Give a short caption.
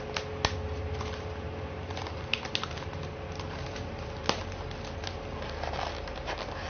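Clear plastic wrap being peeled and torn by hand off a small cardboard charger box: scattered crinkling and crackling with a few sharp snaps, over a faint steady hum.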